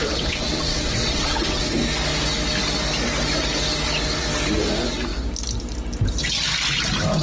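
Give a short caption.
Glutinous sticky rice being rinsed in a plastic bowl at a kitchen sink.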